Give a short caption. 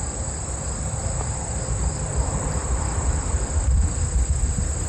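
Evening chorus of crickets and other insects, a steady high-pitched trill with a pulsing beat.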